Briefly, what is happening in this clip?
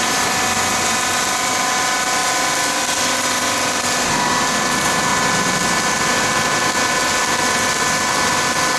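XN780 corrugated roll forming machine running.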